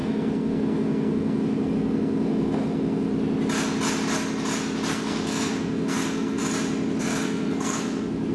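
Wheel-spinning machine running steadily with a 2013 Victory Judge front rim turning on it, giving a constant motor hum. This is a spin test for runout. From about three and a half seconds in, a run of light ticks comes roughly three a second for some five seconds, then stops.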